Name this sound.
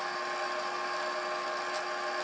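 wood lathe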